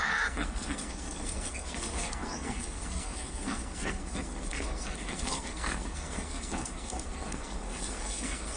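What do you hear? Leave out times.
A Labrador and a pit bull scuffling.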